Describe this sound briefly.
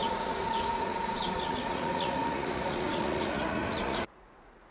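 Berlin S-Bahn class 480 electric train pulling away from a station. Its traction motors whine in rising tones that level off into a steady high whine over the rumble of the train, and birds chirp throughout.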